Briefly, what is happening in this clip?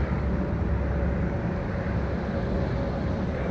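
Steady low rumble of urban outdoor background noise, such as distant traffic, with a faint steady hum above it.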